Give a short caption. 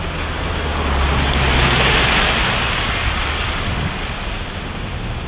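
Steady rain falling on wet streets, with wind on the microphone.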